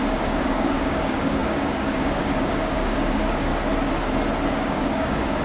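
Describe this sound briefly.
Steady drone of a ship under way, its engine running evenly with a faint constant hum over a hiss, heard from the open deck.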